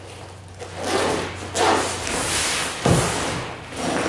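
Zip of an Arc'teryx Brize 25 rucksack being pulled open in a few strokes, with the pack's nylon fabric rustling as it is handled.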